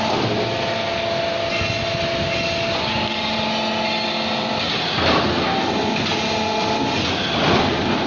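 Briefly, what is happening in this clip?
Automatic concrete block making machine running through a test cycle.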